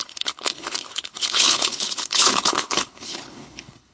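Plastic trading card pack wrapper torn open by hand, a rapid crackle of crinkling and tearing that is loudest about two seconds in and dies away after about three seconds.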